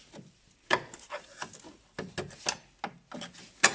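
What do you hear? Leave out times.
Metal tools scraping and knocking against a steel engine-bay bracket as it is pried loose.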